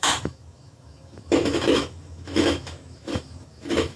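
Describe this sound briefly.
A person biting into a crisp homemade Bournvita (chocolate-malt) biscuit.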